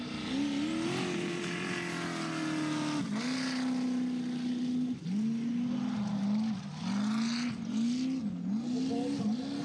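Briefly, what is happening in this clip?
Turbocharged LS1 V8 of a Formula Offroad buggy running at hard throttle, its note surging up in repeated rising revs and dropping sharply as the throttle is lifted and reapplied while the paddle tyres spin in loose sand.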